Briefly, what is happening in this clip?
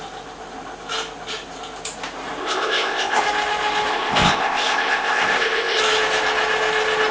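Electric popcorn machines' agitator motors and top-mounted stirring gears running with a steady whine.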